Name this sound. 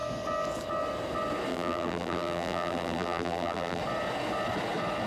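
crossing bell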